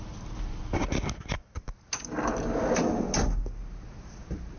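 Steady low hum of an idling vehicle engine, under a run of sharp knocks, clicks and rattles, like a door or latch being worked, most of them between about one and three and a half seconds in.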